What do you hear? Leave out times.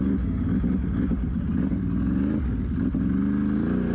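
Can-Am Renegade XMR quad's V-twin engine running under way.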